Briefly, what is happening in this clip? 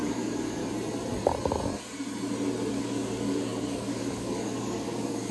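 A steady low machine hum, like a fan or air unit running in the room.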